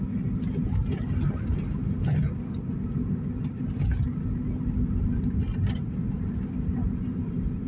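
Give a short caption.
Cabin noise of a car driving on a city street: a steady low rumble of engine and tyres.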